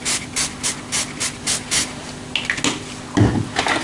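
Hand spray bottle of homemade paint spritzed seven times in quick succession, about four sprays a second. A few sharp clicks and then a knock follow near the end.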